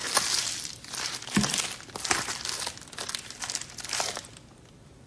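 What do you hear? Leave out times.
Plastic packing wrap crinkling and rustling as it is handled and pulled off a camera lens, with scattered sharp crackles.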